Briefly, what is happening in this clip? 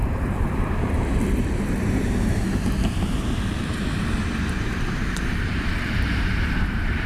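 Jet airliner engines running loud and steady, with a rumble and a rush of noise.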